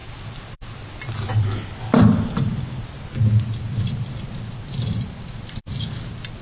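Microphone on a boom stand being handled and adjusted: low handling rumbles, with one sharp knock about one and a half seconds in. The signal cuts out for an instant twice.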